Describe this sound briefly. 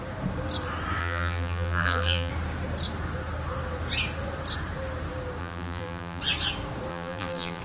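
House sparrows chirping, a male and his fledgling: many short, high chirps.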